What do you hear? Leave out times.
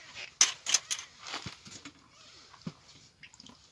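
A whitefish being hauled up through an ice-fishing hole: rustling of clothes and fishing line as the rod is lifted.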